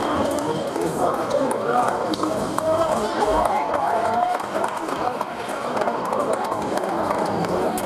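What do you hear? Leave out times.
Fencing-hall ambience: voices echoing around a large hall, over thuds of feet stamping on the piste and sharp clicks.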